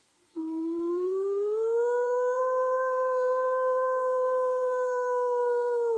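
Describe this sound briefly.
A man imitating a wolf's howl through cupped hands.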